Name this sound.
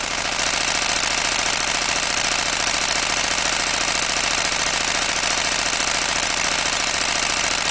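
camera shutter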